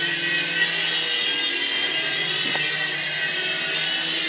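Small remote-control toy helicopter flying, its electric motors and rotors giving a steady high-pitched whir.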